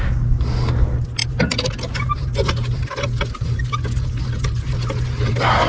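Scattered metallic clicks and clinks as drum-brake shoe hardware and a steel C-clamp are handled and set against the brake backing plate, with a brief scrape near the end. A steady low hum runs underneath.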